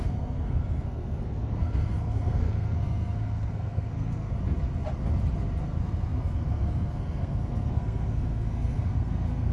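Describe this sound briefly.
Volvo B7TL double-decker bus heard from inside the saloon while driving: a steady low engine and road rumble, with a faint whine that slowly drops in pitch.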